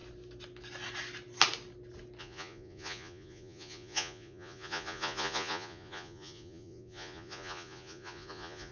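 Small plastic packaging being handled and worked open, with scattered clicks, light crinkling and rustling. Two sharper clicks come about one and four seconds in, and a faint steady hum runs underneath.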